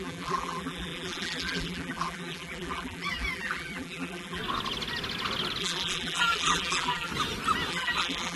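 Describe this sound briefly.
Dawn chorus of many wetland birds calling at once over shallow water, with many overlapping chirps and whistles.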